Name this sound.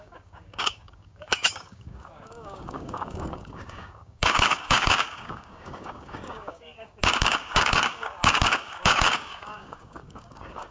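carbine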